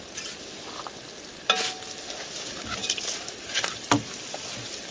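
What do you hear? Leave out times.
Stew simmering and sizzling in a cast iron pot over a campfire, with scattered pops and crackles.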